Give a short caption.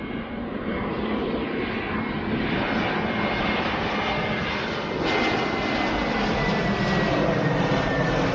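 Jet airliner on landing approach passing overhead.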